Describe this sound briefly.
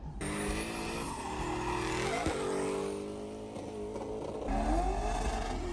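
Drift cars sliding through a corner: engines revving up and down as the throttle is worked, with tyre squeal.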